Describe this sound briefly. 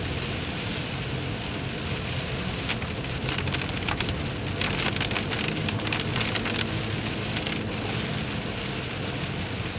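Heavy rain pattering on a car's windshield and roof, heard from inside the moving car, with many small drop ticks.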